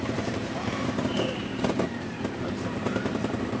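Trials motorcycle engine running steadily at low revs as the bike creeps down over rocks, with scattered clicks and one sharper knock about two seconds in.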